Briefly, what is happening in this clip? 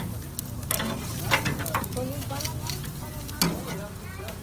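Meat sizzling on a grill grate over wood embers, a steady sizzle with scattered sharp pops and clicks as the coals are stirred with metal tongs.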